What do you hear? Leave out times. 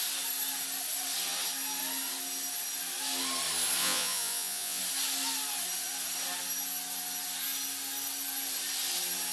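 Blade mCP X BL brushless micro collective-pitch RC helicopter in flight: a steady high-pitched motor whine and rotor buzz, its pitch wavering as the throttle and pitch change, with a few brief louder swells as it manoeuvres.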